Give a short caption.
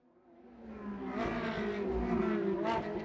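A montage of race car engines at high revs, passing one after another.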